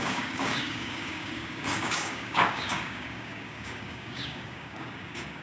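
A cardboard pizza box scraping and rustling in short irregular bursts on wet paving as a gull pecks and tugs at it, over a steady hum of street traffic.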